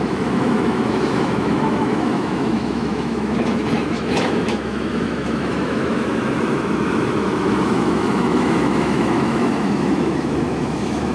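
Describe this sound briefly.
Caterpillar 320D tracked hydraulic excavator at work: its diesel engine and hydraulics running steadily.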